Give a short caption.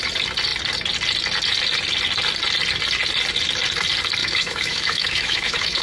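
Cooking grease sizzling steadily in a pan on low heat, a slice of lemon frying in it.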